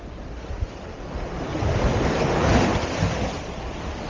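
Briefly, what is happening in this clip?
Sea waves washing below a cliff, mixed with wind.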